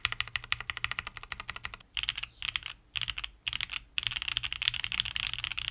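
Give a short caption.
Typing on a Jamesdonkey RS2 3.0 gasket-mounted mechanical keyboard in stock form, with factory-lubed Gateron G-Pro Silver linear switches, an FR4 plate, foam dampening and PBT keycaps: quick, steady keystrokes with a few short pauses. The typing sound is clean, poppy and not too loud.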